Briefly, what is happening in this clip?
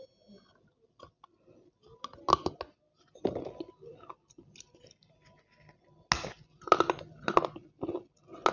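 Close-up chewing of crunchy food picked up by a clip-on mic.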